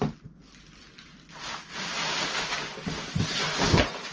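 Plastic packaging wrap rustling and crinkling as it is handled, loudest in the second half, with a light knock near the start.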